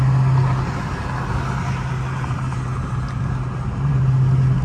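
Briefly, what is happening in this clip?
Dodge Charger R/T's 5.7-litre Hemi V8 heard from inside the cabin at highway speed: a steady low exhaust note over road and tyre noise. The engine swells louder several times as the throttle is pressed and the car picks up speed.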